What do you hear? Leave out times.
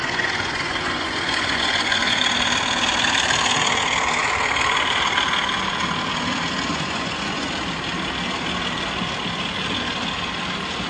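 OO gauge model diesel locomotive hauling a train of coaches, with a steady diesel engine sound and the wheels running over the track.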